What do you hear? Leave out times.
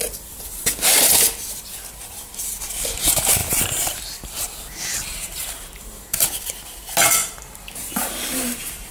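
Cardboard box being opened and handled by hand: intermittent rustling and scraping of cardboard flaps.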